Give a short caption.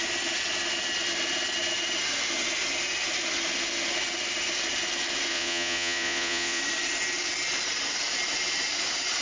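Homemade bandsaw sawmill cutting through a log: a steady, unbroken run of motor and blade noise.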